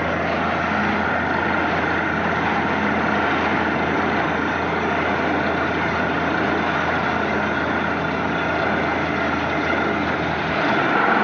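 Borewell drilling rig running, its compressed air blowing a steady gush of water and rock cuttings up out of the bore against a sack held over the mouth. This is the sign that the bore has struck water. The rush swells briefly near the end and then drops.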